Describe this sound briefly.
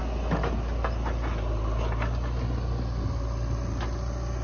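Diesel engines of a JCB 3DX backhoe loader and a Mahindra tractor running steadily while the backhoe bucket tips soil into a steel tractor trolley, with scattered knocks of falling clods.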